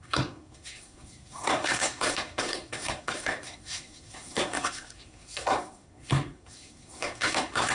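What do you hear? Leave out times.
Osho Zen Tarot cards being shuffled by hand, in bursts of rapid snapping clicks, with cards drawn from the deck and laid down on a cloth.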